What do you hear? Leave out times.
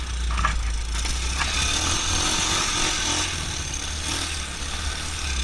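Small ATV (quad) engine running as the quad rides along a snowy track, with a low rumble and hiss throughout.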